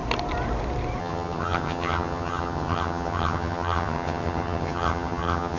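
A series of short, high animal calls, each rising and falling in pitch, repeated about twice a second from about one and a half seconds in.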